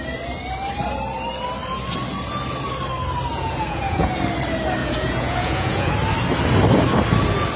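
Emergency vehicle siren in a slow wail, its pitch rising and falling in cycles of about five seconds, over a steady low rumble of vehicle engines. A louder rush of noise swells briefly about six and a half seconds in.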